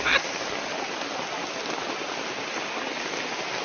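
Steady hiss of rain falling on a rocky river, blended with the rush of the river water running over rocks.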